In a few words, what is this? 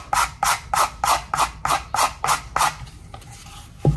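knife stropping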